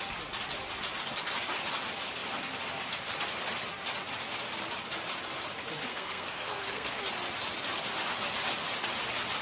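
Steady rain falling through tree foliage, an even hiss full of many small taps. A low hum comes in about a second before the end.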